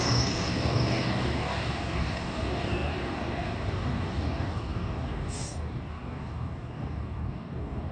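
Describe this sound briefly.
Hybrid-electric city bus pulling away and driving off.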